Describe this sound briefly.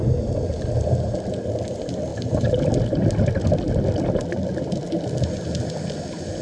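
Underwater sound of a scuba diver breathing through a regulator.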